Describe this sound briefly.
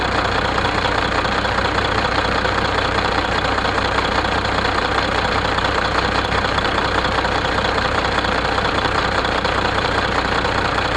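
Freshly rebuilt Caterpillar 3406E inline-six diesel idling steadily.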